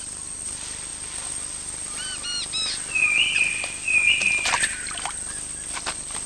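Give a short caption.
Forest ambience of bird calls.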